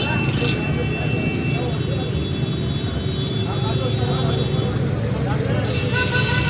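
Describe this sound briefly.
Busy street ambience: a steady traffic rumble with vehicle horns tooting several times, and voices in the background.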